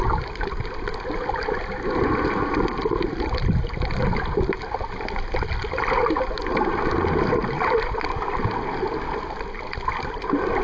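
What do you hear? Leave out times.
Muffled underwater water noise of a camera moving with a snorkeler: gurgling and sloshing, with occasional low thumps and many scattered faint sharp clicks.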